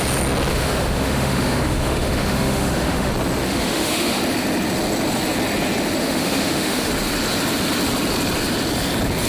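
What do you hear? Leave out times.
Rescue helicopter's rotor and turbine engine running loudly.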